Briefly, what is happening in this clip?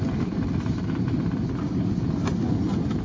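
Cabin noise inside an Airbus A320 taxiing after landing: a steady low rumble of the engines and the wheels rolling on the taxiway.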